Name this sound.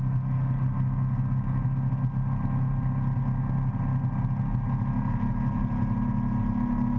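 motorboat engine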